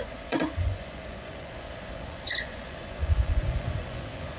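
A few sharp clicks from a computer keyboard and mouse: a pair about half a second apart, then another about two and a half seconds in, with a soft low rumble a little later.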